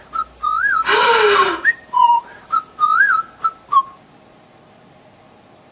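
A whistled tune of short notes that rise and fall, with a breathy whoosh about a second in. It stops about four seconds in.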